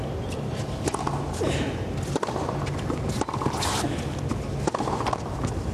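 Tennis rally on a hard court: sharp knocks of racket strikes and ball bounces about every second, with a short grunt from a player on a couple of the shots.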